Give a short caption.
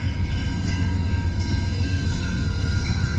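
BNSF GE Dash 9 diesel locomotive's Nathan K3LA three-chime air horn blowing the grade-crossing signal: two long blasts.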